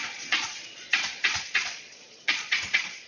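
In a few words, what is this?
airsoft shotgun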